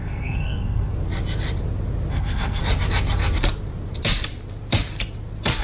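Scraping and rubbing as a man works at a wooden pole by hand, in two short stretches, then three sharp knocks about two-thirds of a second apart near the end.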